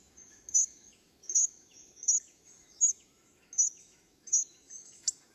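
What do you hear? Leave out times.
Hawfinch calling.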